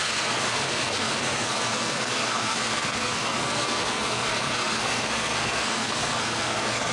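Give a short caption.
Oxyacetylene cutting torch: the preheat flame hisses.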